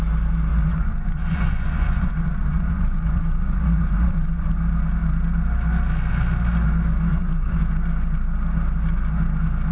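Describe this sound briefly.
Jeep 4x4 running steadily while driving through snow, a low constant engine and drivetrain drone.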